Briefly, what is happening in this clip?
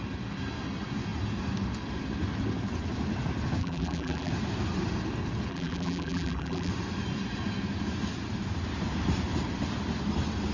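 Freight train passing close by.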